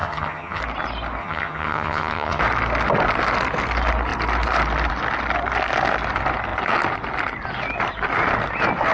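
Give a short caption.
Plastic wrapping crinkling and crackling as it is pulled off a new pleated cabin filter by hand, with a few louder snaps of the film.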